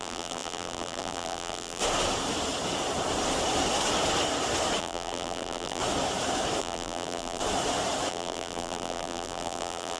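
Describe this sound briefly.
Steam train running: a steady noisy wash of train sound.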